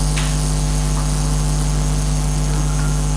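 Steady electrical mains hum with its evenly spaced overtones, low in level, and a faint click just under half a second in.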